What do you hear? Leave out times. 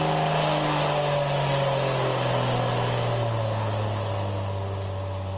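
Lycoming AEIO-540 fuel-injected, air-cooled six-cylinder aircraft engine running under load on a dynamometer. Its speed climbs slowly and holds.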